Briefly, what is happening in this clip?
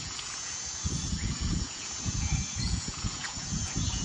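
Outdoor ambience: wind rumbling and buffeting on the microphone.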